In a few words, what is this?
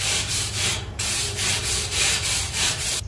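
grill brush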